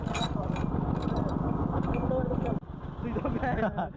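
Single-cylinder diesel engine of a công nông farm truck running with a rapid, even knocking beat. The sound drops sharply about three seconds in.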